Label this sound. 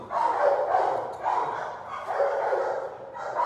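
dog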